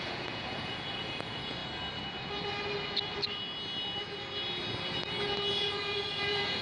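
A horn sounds one long steady note for about four seconds, starting a little before the middle, over a constant loud background rumble.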